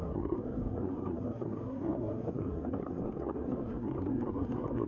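Steady low rush of wind buffeting the microphone of a racing cyclist's camera while riding into a headwind.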